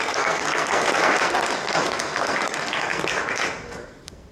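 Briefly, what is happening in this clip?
Audience applauding.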